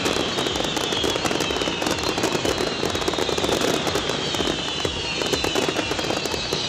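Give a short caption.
Fireworks display finale: a continuous dense barrage of crackling and bangs from many shells and fountains going off at once.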